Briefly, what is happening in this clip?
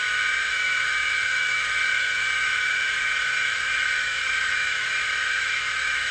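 Maxtor XT-8380S full-height 5.25-inch SCSI hard drive spinning: a steady, high-pitched whine from its spindle motor and platters.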